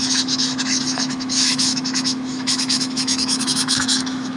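A marker scratching across a drawing surface in quick, irregular strokes as lines and letters are drawn, over a steady low hum.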